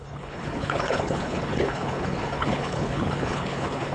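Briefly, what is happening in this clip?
A small fishing boat's engine runs with a steady low hum under wind and sea noise.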